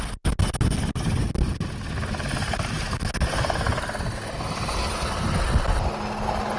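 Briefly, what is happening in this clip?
Eurocopter AS332 Super Puma twin-turbine helicopter running with its rotor turning: a steady high turbine whine over the rotor's noise.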